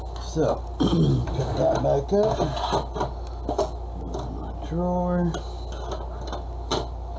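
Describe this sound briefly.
Steady low background hum with a few faint, scattered taps and clicks of paper being scored on a plastic scoring board.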